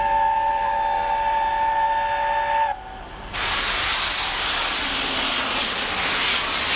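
Whistle of A1 Pacific steam locomotive no. 60163 'Tornado', a held note of several tones that stops about three seconds in. After a short dip comes the rushing hiss of the engine and its train approaching at speed, growing louder.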